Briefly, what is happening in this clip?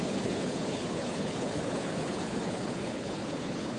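Steady rushing noise of sea waves and water surging into a rock-lined river-mouth channel.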